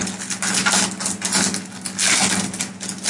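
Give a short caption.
Pokémon trading cards and a booster pack handled by hand.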